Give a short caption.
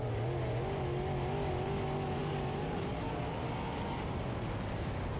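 Dirt late model's 604 crate small-block V8 racing at full throttle, heard from inside the car.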